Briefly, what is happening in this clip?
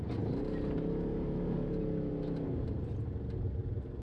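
Polaris RZR XP 1000 side-by-side's twin-cylinder engine working at low speed, revving up and easing off again and again while crawling over rock. Scattered clacks and scrapes of rock against the tires and underbody run under the engine.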